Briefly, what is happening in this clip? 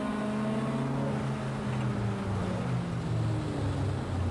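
In-car sound of a VW Rabbit race car's engine running hard on track, its note climbing and dropping in pitch several times as the car accelerates, shifts and slows for corners.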